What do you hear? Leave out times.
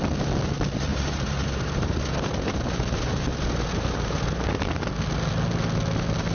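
Motorcycle engine running at a steady road speed, with wind rushing over the microphone.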